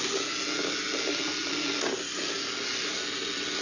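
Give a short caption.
Small electric motors of remote-controlled toy combat robots whining steadily as they drive and spin, with sharp knocks as the robots hit each other and the arena walls.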